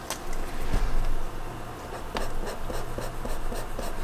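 Hands handling brush markers at a desk: a sharp click shortly after the start, then a soft thump and light rustling and tapping as the next marker is taken up and uncapped.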